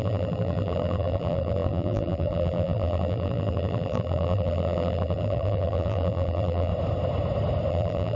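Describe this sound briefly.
2012 Harley-Davidson Fat Boy Lo's V-twin engine running steadily at low riding speed, with the engines of the surrounding motorcycles mixed in.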